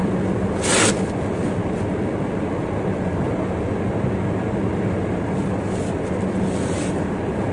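Air-braked vehicle's engine idling steadily, with a short sharp hiss of compressed air about half a second in and a few fainter hisses later, as the air brakes are tried out after the brake chamber diaphragm has been replaced.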